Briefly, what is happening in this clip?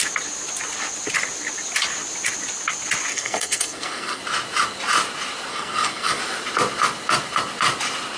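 A knife blade shaving and scraping a wooden lure blank held in a vise.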